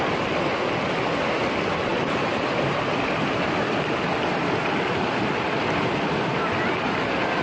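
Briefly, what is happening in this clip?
Fast-flowing shallow stream rushing over rocks: a steady, unbroken rush of water.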